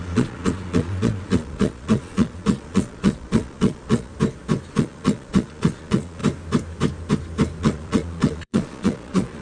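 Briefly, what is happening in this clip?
Siemens EQ.300 automatic coffee machine running its calc'n'clean descaling program.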